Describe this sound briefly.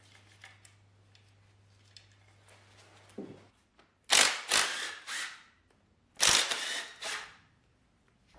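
Hand tools on steel while the power steering pump is unbolted from a Saab 900 engine.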